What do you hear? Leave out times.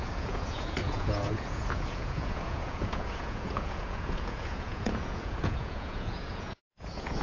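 Outdoor ambience.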